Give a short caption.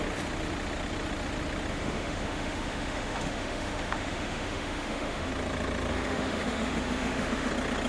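A motor vehicle engine running steadily over a constant rushing noise.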